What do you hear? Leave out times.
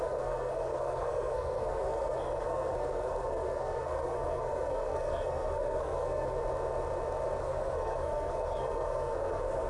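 Steady static hiss with a constant whine and low hum from an analog FPV video receiver's audio channel.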